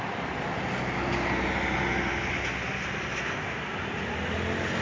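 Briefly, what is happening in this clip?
Street traffic: motorcycle engines passing one after another.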